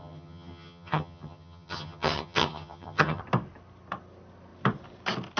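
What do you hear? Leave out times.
Cordless drill driving a screw through a door hinge into plywood.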